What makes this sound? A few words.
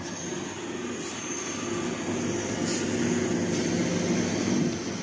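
machinery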